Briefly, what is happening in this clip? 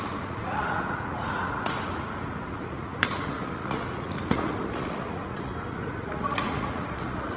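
Badminton rackets striking a shuttlecock in a doubles rally.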